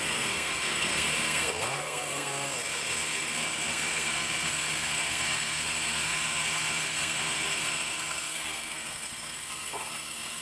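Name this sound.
band saw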